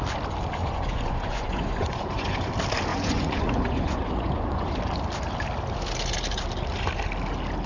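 Steady wind on the microphone over water lapping at the rocks, with light sharp clicks about once a second.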